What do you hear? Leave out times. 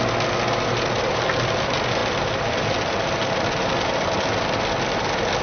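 Steady engine and road noise inside the cabin of a moving 2018 Jeep Wrangler, with no change in speed.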